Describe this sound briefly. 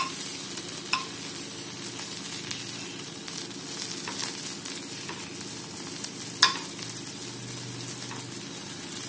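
Masala-coated drumstick pieces sizzling steadily in hot oil in a frying pan, with sharp clicks and scrapes of a metal utensil on the pan as the pieces are turned over.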